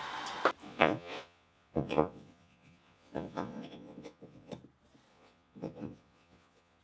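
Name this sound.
milling machine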